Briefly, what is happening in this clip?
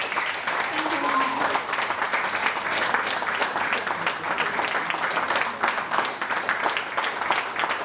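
Audience applauding: dense, steady clapping.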